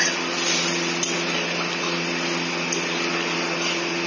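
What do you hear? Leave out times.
Metal spoon stirring radish dal in a metal kadai, clinking against the pan a few times, over a steady hum and hiss.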